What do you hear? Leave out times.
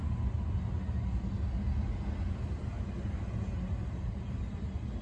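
Freight train cars rolling past with a steady low rumble.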